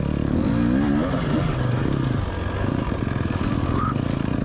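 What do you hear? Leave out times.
KTM 250 dirt bike engine running under load on single track, revving up and falling back again and again with the throttle, over a steady drone.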